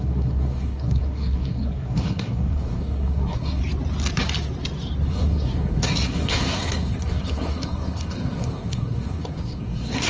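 BMX bike ridden through a flatland trick on stone paving: scattered clicks and scuffs of tyres and bike parts, a longer scrape about five and a half seconds in, and a loud clatter of knocks near the end, over a steady low rumble.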